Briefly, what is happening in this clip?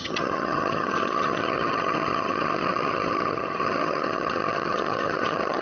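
Water pouring into a Jetboil stove's cooking cup.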